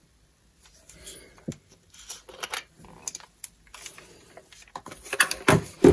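Handling noise from a camera body and a lens with its mount adapter: faint scattered clicks and small knocks, then a few louder knocks and thuds near the end.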